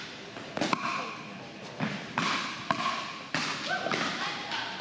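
Pickleball rally: paddles striking a hard plastic pickleball back and forth, five or six sharp pops at uneven intervals.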